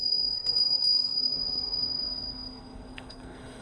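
Small brass hand bell rung with a few quick clapper strikes in the first second, its high clear ring fading away over the next two seconds.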